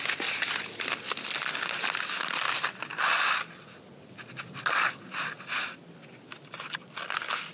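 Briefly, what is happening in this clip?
Paper seed packet being handled and torn open.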